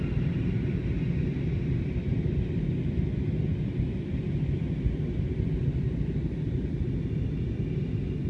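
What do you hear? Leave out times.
Steady cabin rumble of a jet airliner in flight, heard from a window seat: engine and airflow noise, unchanging throughout.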